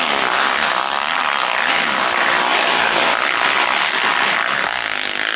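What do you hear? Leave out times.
Motocross dirt bike engines revving hard on the track, the pitch rising and falling.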